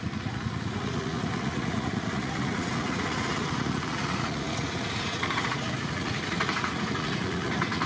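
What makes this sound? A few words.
deep frying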